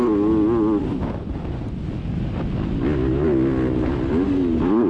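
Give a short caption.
Motocross bike engine heard onboard, revving hard and falling back again and again as the rider accelerates, shifts and brakes around the track.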